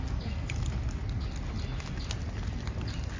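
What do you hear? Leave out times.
Rabbits chewing and rustling fresh green leaves: a rapid scatter of small crunches and clicks.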